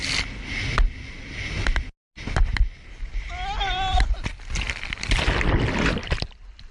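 Jet ski running fast over choppy sea, with spray splashing against the hull and wind buffeting the microphone. The sound drops out briefly about two seconds in, and turns quieter and more watery near the end.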